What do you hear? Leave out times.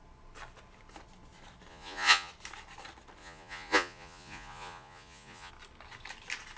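Cardboard fan box and its packaging being handled: scattered short taps, clicks and rustles as the box is opened and the fan, its mounting pieces and small plastic bags of screws are taken out.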